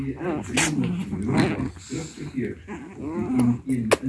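Pomeranian puppies growling and whining in short, wavering bursts as they wrestle in play.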